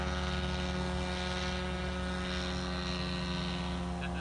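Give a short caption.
Engine of a radio-controlled Seagull Ju 87 Stuka model running in flight, its pitch rising and falling as the plane passes overhead.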